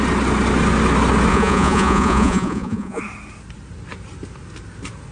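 12-valve Cummins inline-six diesel in a 1988 Ford L700 truck running steadily, then shut off about two and a half seconds in, its sound dying away over about a second.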